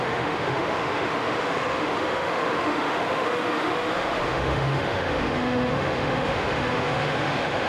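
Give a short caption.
KiHa 40 series two-car diesel railcar set pulling away and passing close by at low speed, its diesel engines running under power.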